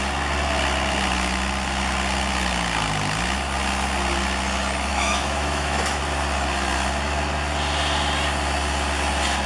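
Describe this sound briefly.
Bobcat S130 skid-steer loader's diesel engine running loud and steady while it works.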